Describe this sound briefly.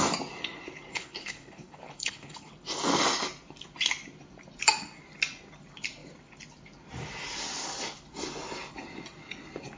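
A person eating instant ramen noodles with a spoon: several slurps, chewing, and sharp clicks of a metal spoon against a ceramic bowl.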